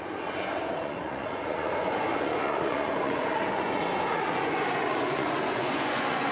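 Boeing 727-200 climbing out just after takeoff: the steady roar of its three Pratt & Whitney JT8D turbofans, growing louder about one and a half seconds in as the jet comes overhead, with a slight falling pitch near the end.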